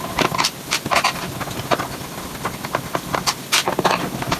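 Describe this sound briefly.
A screwdriver turning out small screws from a plastic keyboard base: faint scraping and scattered sharp clicks at irregular intervals, some in quick clusters, as the bit works in the screw heads and the loose screws and the keyboard tap on the table.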